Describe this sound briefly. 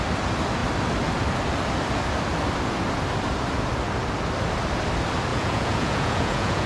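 Steady rushing noise with no clear pitch or rhythm.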